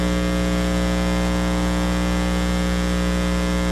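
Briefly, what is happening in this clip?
Steady electrical mains hum with a buzz of many overtones, unchanging throughout.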